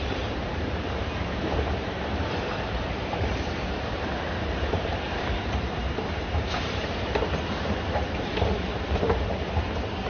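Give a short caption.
Kone TravelMaster 110 escalator running under load, a steady low rumble and hum of the moving steps and drive, with a few light clicks.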